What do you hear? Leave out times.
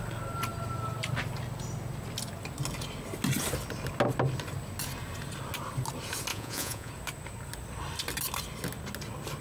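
Spoons clinking and scraping against plates as people eat, in irregular sharp clicks scattered throughout, over a steady low hum.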